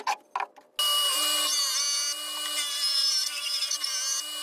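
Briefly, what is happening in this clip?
Scattered knocks and clicks of metal and wood parts being handled on a workbench.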